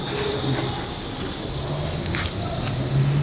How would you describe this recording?
The Assumption Monastery of the Caves is carved into a cliff. The date of it's foundation is disputed, although local monks assert that it originated as early as the 8th century but was abandoned when Byzantium lost its hold on the region. The current monastic establishment dates back to the 15th century. In 1921 the monastery was closed by the Soviet government. After the dissolution of the Soviet Union and Ukrainian independence the monastery was reopened to the public in 1993. The self-empowered garde of Kosaks protects the site with whips and sabre against wrong behaving people and the local Tatars, whom they consider as a threat. From the steps up into the entrance-hall-chapel, with a zoom recorder I catch the clouds of shouting swallows, monks and their herds of goats, sheep and cows in the valley, a huge modern drill carving deeper into the mountains on the other side and behind me tourists and helpers of the monastry pass.